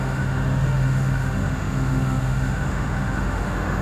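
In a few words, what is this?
background noise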